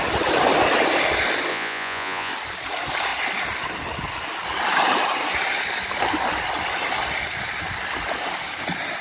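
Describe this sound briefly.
Small lake waves washing in over a beach of small pebbles.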